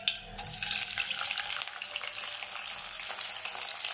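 Freshly washed, still-wet curry leaves dropped into hot oil and ghee in a wok, sizzling and spattering from about half a second in, the water on the leaves making the oil splutter.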